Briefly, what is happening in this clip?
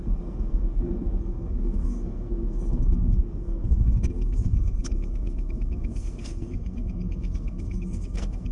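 Steady low rumble of road and engine noise inside a car driving along a highway.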